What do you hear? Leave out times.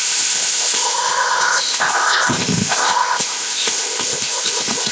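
Chickens clucking in several bursts of short, repeated calls, with faint high chirps in between.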